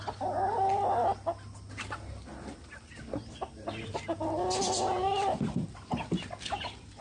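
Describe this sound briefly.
Chickens clucking.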